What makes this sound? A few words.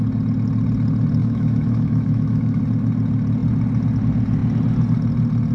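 car engine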